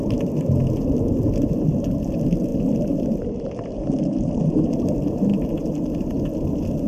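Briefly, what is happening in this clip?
Muffled underwater rumble and water noise heard by an action camera in its waterproof housing, steady throughout, with faint scattered clicks.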